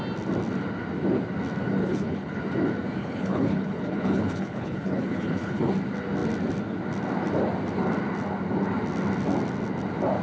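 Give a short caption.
Electric train running at speed, heard from the cab.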